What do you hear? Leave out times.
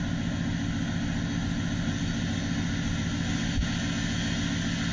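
Recorded submarine diesel engine running steadily, played back over the engine room's loudspeakers as a low, even hum.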